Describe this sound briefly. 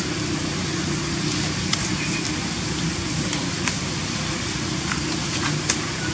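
Steady low outdoor background rumble with a faint hum, broken by a few faint sharp clicks.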